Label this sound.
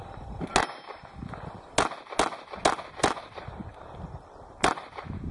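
handgun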